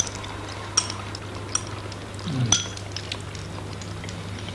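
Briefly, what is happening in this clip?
Chopsticks clicking and clinking against china bowls and plates as several people eat, scattered small clinks over a low steady hum.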